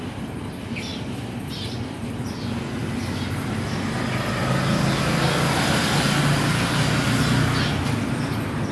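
A motor vehicle passing, its sound building over a few seconds and then fading, over a steady low hum. Birds chirp briefly near the start and again near the end.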